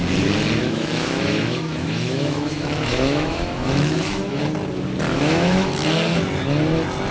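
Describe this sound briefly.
Several stripped-out derby cars' engines revving hard all at once, their pitches climbing and falling over one another, with scattered knocks of cars hitting each other and tyres spinning in the mud.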